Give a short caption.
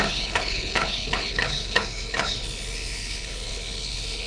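Hexbug Spider robot walking.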